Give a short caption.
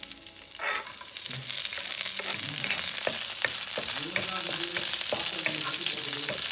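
Curry leaves and dried red chillies sizzling in hot oil in a nonstick wok, stirred with a wooden spoon that clicks and scrapes against the pan.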